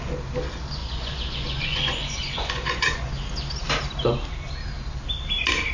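Flat metal kebab skewer clinking and scraping against a ceramic plate as the grilled kebab is slid off it with a paper towel: a few sharp clinks, the loudest about five and a half seconds in. Birds chirp in the background over a low steady hum.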